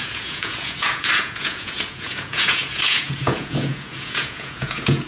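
A deck of tarot cards being shuffled by hand: irregular quick flicks and slides of the cards, with one sharper knock near the end.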